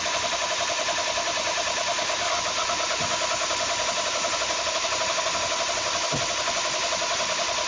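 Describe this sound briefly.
Prusa Mini 3D printer printing, faint: the stepper motors whine as the print head moves, over a steady high hum.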